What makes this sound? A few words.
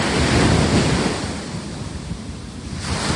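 ocean waves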